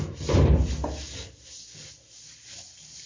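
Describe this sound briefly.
Stiff-bristled floor brush scrubbing a wet tiled floor in rapid back-and-forth strokes, some strokes much louder and heavier than others.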